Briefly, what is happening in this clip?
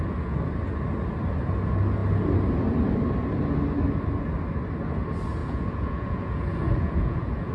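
Subway station ambience: a steady mechanical drone with a steady high hum, heard from a running escalator at the station's fare-gate level.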